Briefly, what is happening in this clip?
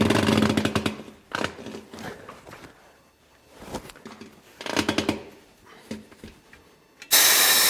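Tyre changing machine at work demounting a low-profile tyre from an alloy rim.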